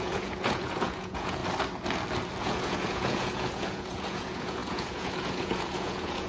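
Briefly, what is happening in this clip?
Mini saltine crackers shifting and rattling inside a plastic zip-lock bag as it is tossed and kneaded by hand, with the bag crinkling: a continuous crackly patter that swells and eases with the handling. The crackers are being coated in melted butter with ranch seasoning and red pepper flakes.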